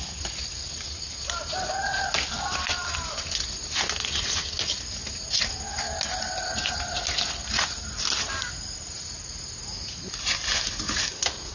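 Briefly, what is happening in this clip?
Light rustling of leaves and branches with sharp little clicks as small green apples are snapped off and dropped into a woven bamboo basket, over a steady high drone of insects.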